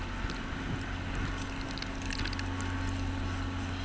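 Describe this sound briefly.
Steady low hum of a commuter train standing at the platform, with footsteps and clothing rustle as someone walks along the platform and steps aboard.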